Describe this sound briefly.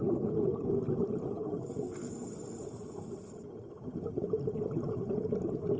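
Scuba diver breathing through a regulator.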